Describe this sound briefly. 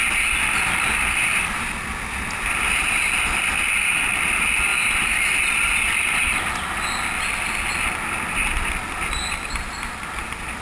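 Bicycle riding along an asphalt road, the wind and tyre noise of the ride heard on a bike-mounted camera's microphone.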